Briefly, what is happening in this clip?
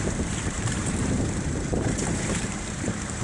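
Strong wind rumbling on the microphone over a choppy sea, a steady rush with a few brief gusts.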